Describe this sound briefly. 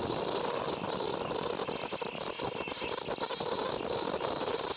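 Multi-head ultrasonic quilting machine running: a loud, steady mechanical noise, with a thin, steady high-pitched whine over it.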